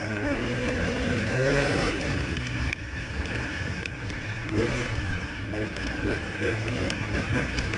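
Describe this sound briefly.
Enduro motorcycle on a gravel track.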